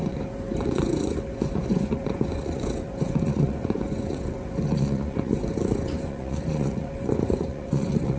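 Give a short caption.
House cat purring steadily.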